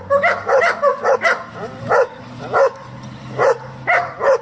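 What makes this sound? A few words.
dog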